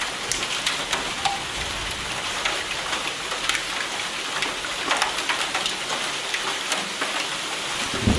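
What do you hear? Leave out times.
Steady heavy rain hissing without a break.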